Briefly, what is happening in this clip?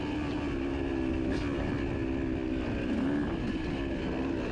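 Yamaha YZ250 two-stroke dirt bike engine being ridden hard, its pitch rising and falling as the throttle opens and closes.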